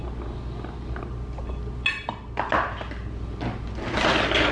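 Kitchen handling sounds on a countertop: two sharp clinks a little after two seconds in, as a plastic container and dishes are set down, then a rustle near the end as a packet is picked up.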